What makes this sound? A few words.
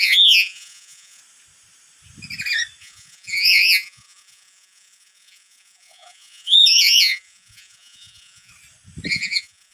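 parrot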